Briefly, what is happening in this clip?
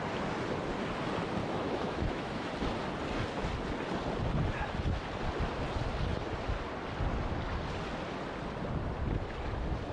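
Rushing whitewater of big river rapids, heard close from a paddleboard, a steady dense roar of churning water. Wind buffets the microphone with uneven low rumbles.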